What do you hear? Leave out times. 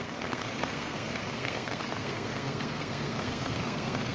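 Steady rush of floodwater flowing fast down a flooded street channel.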